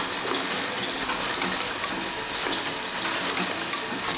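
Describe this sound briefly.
Machinery on an oil filter production line running, a steady mechanical noise with a fast, regular repeating clatter underneath. The low hum changes abruptly several times as one machine gives way to another.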